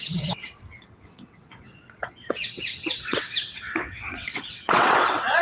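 Songbirds chirping in quick, repeated high calls. About five seconds in, a sudden loud noisy burst fades away over a second.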